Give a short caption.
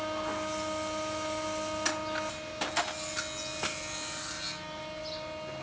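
Workshop noise.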